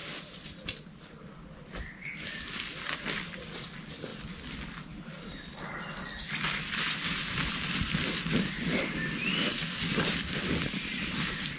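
Woodland birds giving a few short chirps over faint rustling and handling noises, which grow a little louder about halfway through.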